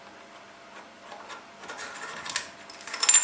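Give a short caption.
Steel T-nut on a threaded stud sliding and clicking in a freshly milled T-slot, metal scraping and tapping on metal. The loudest clink.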